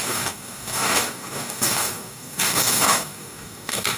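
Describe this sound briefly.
Yellow rubber work gloves being pulled onto the hands, a series of soft rustling swishes.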